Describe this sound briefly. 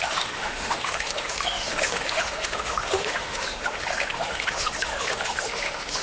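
A flock of white-eyes chattering together: a dense, unbroken mass of many overlapping high chirps and twittering calls.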